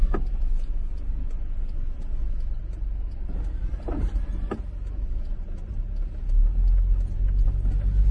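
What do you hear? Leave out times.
Interior of a road vehicle driving on rain-wet streets.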